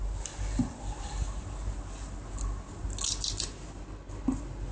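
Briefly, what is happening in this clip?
Hook-and-loop (Velcro) strap of an LED fishing glove being pulled apart.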